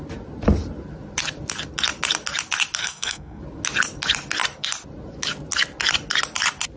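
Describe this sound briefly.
Close-up food-preparation handling sounds: soft rubbing and a few knocks.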